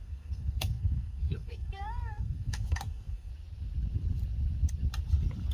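Spoons clicking sharply against plates a few times as two people eat, over a steady low wind rumble on the microphone. A short wavering hum from a voice comes about one and a half seconds in.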